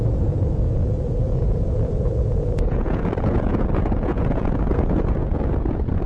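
Loud, continuous deep rumble of a huge nuclear explosion. A sharp click comes about two and a half seconds in, after which the rumble turns rougher and more crackly.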